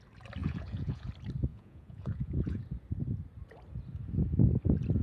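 A red plastic mug scooping through a bucket of brown homemade liquid fertilizer, the liquid sloshing and splashing unevenly, louder toward the end.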